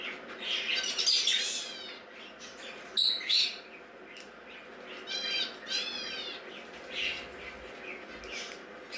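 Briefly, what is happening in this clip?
Pet budgerigar chattering: a run of quick chirps and warbled notes.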